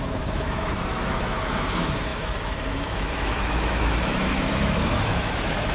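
Heavy diesel semi-truck running, with a brief hiss about one and a half seconds in.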